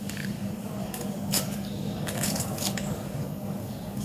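Small knife peeling the skin off a large ripe avocado: a few soft scrapes and ticks of the blade against the skin, over a steady low hum.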